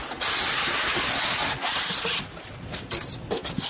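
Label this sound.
packaging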